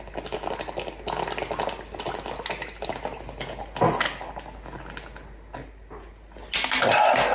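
Light, irregular clicking and tapping of small objects being handled, then a louder clatter about six and a half seconds in.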